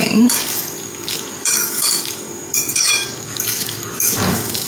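Metal fork stirring macaroni in a ceramic bowl, with irregular clinks and scrapes against the bowl.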